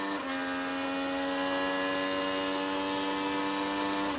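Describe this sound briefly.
Onboard sound of an IndyCar's Honda 2.2-litre twin-turbo V6 at full throttle.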